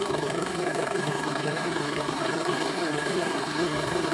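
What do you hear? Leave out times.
Drill press running with its twist drill cutting a hole in a metal workpiece clamped in a vise: a steady machine hum with several fixed tones.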